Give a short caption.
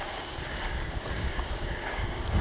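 Wind buffeting the microphone and tyres rumbling over a dirt trail as a mountain bike rides along at speed, in uneven low gusts.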